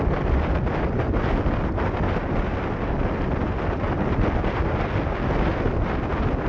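Wind buffeting the microphone of a GoPro Hero4 Session camera on a motorcycle riding at about 65 km/h: a loud, steady rushing noise that dips briefly near the end.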